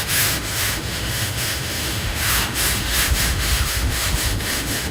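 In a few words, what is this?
barbecue hotplate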